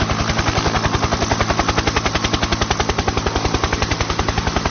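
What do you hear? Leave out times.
Helicopter sound: a turbine whine rises slowly over a rumbling noise.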